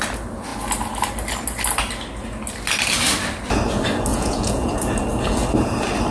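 Maltese dogs eating dry kibble from raised feeding bowls: scattered crunches and sharp clicks.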